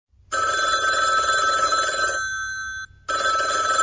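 Telephone ringing, a steady ring of several high tones: one long ring starting about half a second in and fading out near three seconds, a brief pause, then the next ring.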